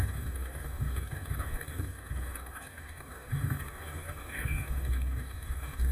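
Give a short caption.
Wind and road rumble buffeting a handlebar-mounted action camera as a cyclocross bike rolls slowly over grass and onto asphalt.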